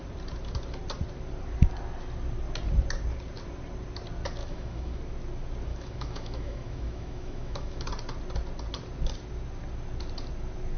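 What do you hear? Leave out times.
Computer keyboard typing, faint, in irregular bursts of keystrokes with short pauses between them.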